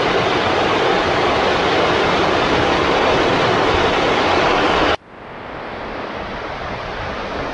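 Mountain river rushing over rocks and rapids, a steady churning water noise. A little over halfway through it cuts off abruptly and fades back in as quieter flowing water.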